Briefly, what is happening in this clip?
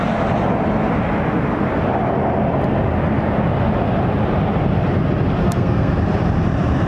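Jet engines of landing airliners, heard as a loud steady noise.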